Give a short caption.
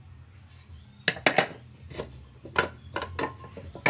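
Steel suspension lower control arms clanking and clinking against each other and the bench vise as they are picked up and moved: a string of irregular sharp metal knocks, some ringing briefly.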